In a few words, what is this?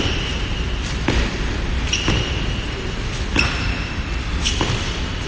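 court impacts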